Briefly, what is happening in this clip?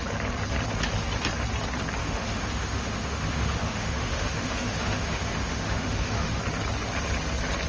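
Soy-vinegar adobo sauce simmering around chicken pieces in a nonstick frying pan: a steady bubbling and crackling.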